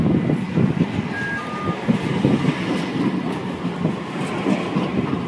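Low-floor street tram rolling past on its rails, a steady rumble and clatter mixed with street noise, with two short beeps, the second lower, about one and a half seconds in.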